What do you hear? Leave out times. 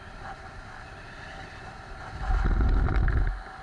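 Wind and road noise on a handlebar-mounted action camera while a road bike rolls along, steady hiss throughout.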